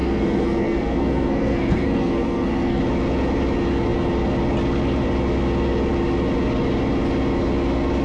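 Crab fishing boat's engine running steadily with a constant drone, and a single short knock about one and a half seconds in.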